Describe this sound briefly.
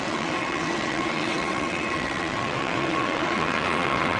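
Boeing 777 jet engines at takeoff power.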